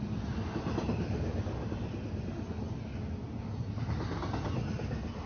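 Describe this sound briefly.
Double-stack intermodal freight cars rolling past close by: a steady, loud noise of steel wheels on the rails.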